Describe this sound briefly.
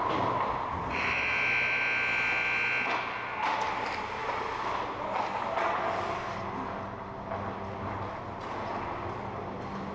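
Ice hockey play in an echoing indoor rink: skate blades scraping and carving on the ice, with sharp clacks of sticks and puck scattered throughout, over a steady low hum.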